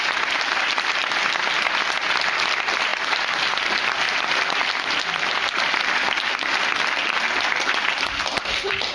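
Audience and cast applauding, a dense steady clapping that dies away near the end as a voice begins to speak.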